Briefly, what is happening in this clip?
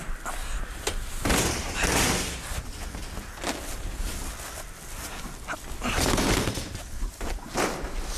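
Irregular thumps and knocks as a 1000-litre IBC tote, a plastic tank in a galvanised steel cage, is handled and shifted, with wind rumbling on the microphone.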